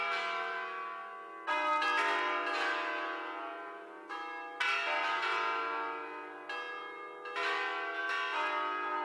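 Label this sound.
church bells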